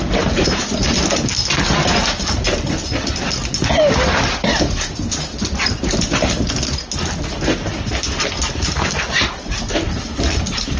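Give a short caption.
Two puppies play-fighting: irregular scuffling and knocks.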